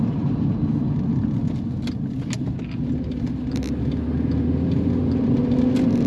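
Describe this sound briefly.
Car interior noise while driving.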